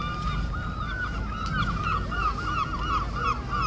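A gull calling: one drawn-out note, then a quick run of repeated calls at about five a second, over a steady low rumble.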